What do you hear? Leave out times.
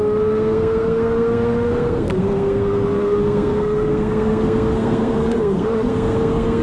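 Motorcycle engine running under way at speed, probably a Yamaha R6's inline-four. Its pitch slowly falls, climbs and falls again as the revs change.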